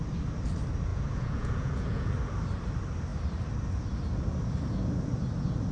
Portage Park, Chicago, IL, USA - Summer evening soundscape in Jefferson Park, Chicago
Cicadas, traffic, planes and kids are audible in this summer evening soundscape from the Jefferson Park neighborhood, Chicago, Illinois, USA.
2 x Audio Technica AT3031, Sound Devices 302, Tascam DR-40.